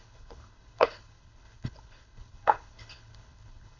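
Hand moving pom-pom markers on a laminated board: two sharp taps, about a second in and again near three seconds, as markers are set down, with a few fainter ticks between.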